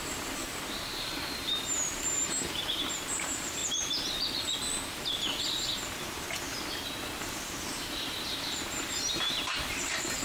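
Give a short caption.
Small birds chirping and calling on and off over a low background hiss.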